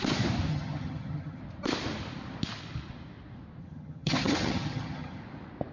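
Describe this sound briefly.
A 25-shot 'Toys' firework cake firing repeatedly.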